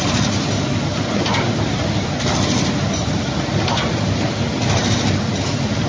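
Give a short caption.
Automatic folder gluer and stitcher machine running steadily.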